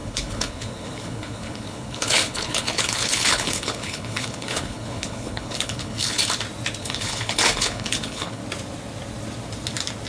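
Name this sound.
card pack wrapper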